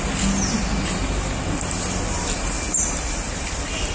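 Outdoor background noise: a steady low hiss and rumble with a few faint high chirps, and one short, sharp high chirp about three seconds in.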